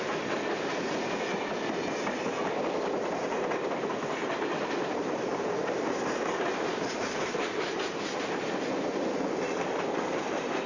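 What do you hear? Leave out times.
A long freight train of open-top hopper cars rolling past close by: a steady rumble of steel wheels on the rails with the clickety-clack of wheels passing over rail joints.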